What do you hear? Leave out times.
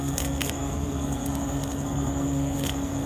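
Kitchen knife chopping fresh coriander on a hard tray.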